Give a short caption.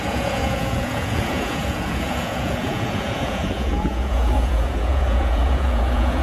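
CAT 312 hydraulic excavator's diesel engine running under load as it digs and loads dirt.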